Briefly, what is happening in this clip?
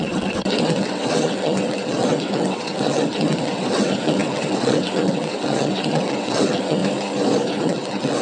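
Metalworking machine tools cutting a steel angle.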